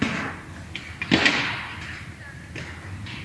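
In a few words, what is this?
knocks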